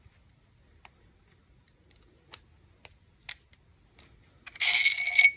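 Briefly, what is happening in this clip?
Small metallic clicks and taps as a steel AR barrel and its aluminium-and-steel dimple jig are handled.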